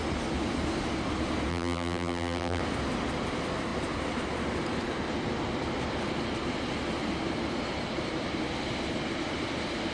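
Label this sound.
train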